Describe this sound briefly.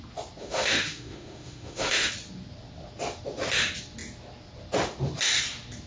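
Kitchen scissors snipping through a Chinese eggplant.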